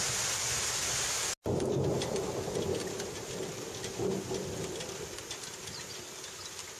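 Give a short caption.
Heavy rain falling steadily.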